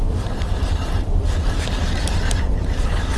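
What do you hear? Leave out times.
Steady low rumble aboard a small fishing boat, with a few light clicks of a spinning reel and rod as it is worked and cast.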